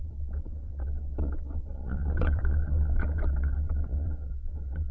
Šlavantai, Lithuania - A pile of cut branches rustling
Dual contact microphone recording of a pile of cut branches, softly brushing against each other. When the wind intensifies, branches rustle louder.
Lazdijų rajono savivaldybė, Alytaus apskritis, Lietuva, 7 June 2020